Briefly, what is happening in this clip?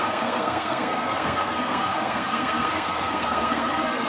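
Chicken pieces deep-frying in a large aluminium wok of hot oil: a steady, dense sizzle of bubbling oil.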